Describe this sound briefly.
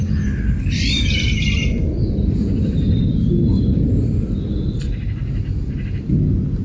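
Garden birds chirping and singing in short scattered phrases, over a steady low outdoor rumble.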